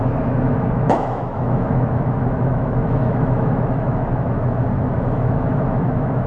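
A single sharp crack about half a second in, a cricket bat striking the ball, over a steady background hum.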